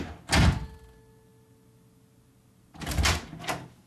Door Open & Close 2 (Off-Axis)
Recording of a door being opened and closed, and then opened and closed again. Very slight footsteps (on carpet) can be heard. The microphone (Sennheiser MKH-50) was intentionally placed about 5 feet away from the door and aimed slightly off-axis so as to capture more of the natural room sound/reverb. I have another recording available of the exact same door and mic setup, but aimed on-axis for a more direct recording (it still has a slight bit of room sound - that was what I wanted for these two recordings).
Recorded into a Tascam 208i audio interface and into Adobe Audition. Very minor processing (low-cut at 80Hz to remove low-freq rumble).
foley, door, open, home, interior, carpet, reverb, space, close, clean, office, repeat, room, slam, shut